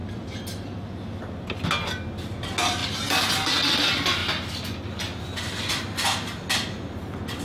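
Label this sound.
kitchen utensils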